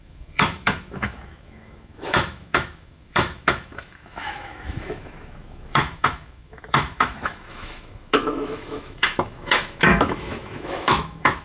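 A torque wrench ratcheting and clicking as nuts are tightened toward 81 ft-lb: sharp clicks in small groups of two to four, every second or so.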